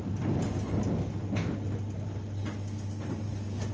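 Running noise heard from inside a moving passenger train: a steady low hum and rumble of the wheels on the rails, broken by several sharp knocks at uneven intervals.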